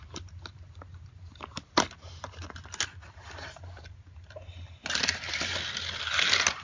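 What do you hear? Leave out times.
Plastic toy parts clicking and knocking as a toy garbage truck is handled on a plastic playset.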